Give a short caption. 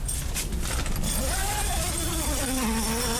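A flying insect buzzing close by.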